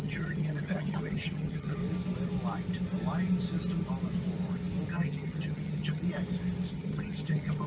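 Steady low drone inside the cabin of an Airbus A320 taxiing, engines and cabin air running, with a recorded safety announcement voice over it.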